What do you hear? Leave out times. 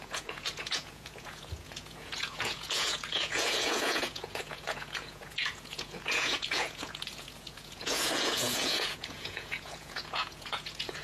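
Eating sounds as a man bites, tears and chews braised meat off a large bone.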